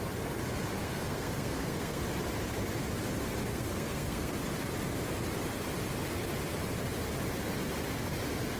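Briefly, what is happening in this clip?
Rushing whitewater of a mountain stream running high, tumbling over and between granite boulders below a waterfall: a steady, loud rush of water.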